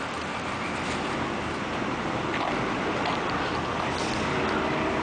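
Steady outdoor background noise with a few faint footsteps on pavement as the camera carrier walks.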